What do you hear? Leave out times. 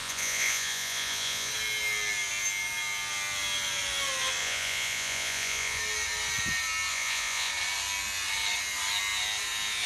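Makita cordless 4.5-inch angle grinder with a thin 0.8 mm abrasive cut-off disc cutting through half-inch steel rebar: a loud, harsh grinding hiss over the motor's whine, whose pitch sags under the load.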